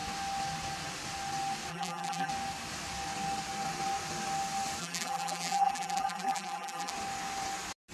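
Isuzu Giga mechanical broom sweeper truck working in cleaning mode: a steady hiss from its spinning side brushes and water spray on concrete, over the running engine, with a steady high whine. The sound cuts off abruptly near the end, and a lower rumble follows.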